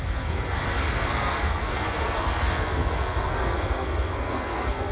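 Boeing 777 airliner's twin jet engines running as it rolls along the runway: a steady, loud engine noise over a low rumble, getting a little brighter about half a second in.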